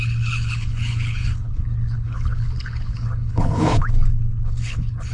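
Water splashing and sloshing against the kayak, with one short, louder splash a little before three and a half seconds in. A steady low hum runs underneath.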